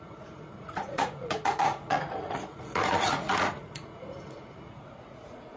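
Clinks and knocks against a glass blender jar as cut gulaman (gelatin) pieces are tipped onto the ice inside: a scattered run of knocks from about a second in, then a denser clatter about three seconds in.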